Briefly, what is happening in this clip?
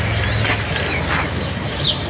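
Small birds chirping: short, high, quick chirps repeating over and over, against a steady low background noise.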